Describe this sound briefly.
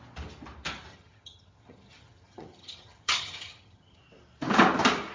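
A series of irregular short knocks and scuffling bursts.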